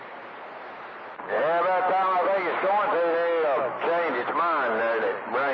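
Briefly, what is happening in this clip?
Voices of distant CB operators received as skip on channel 28 through an AM CB radio's speaker, thin and noisy, with no clear words.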